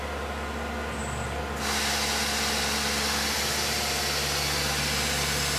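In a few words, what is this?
CNC mill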